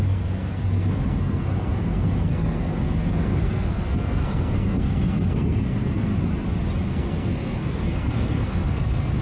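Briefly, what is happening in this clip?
Steady outdoor urban background noise, mostly a low rumble.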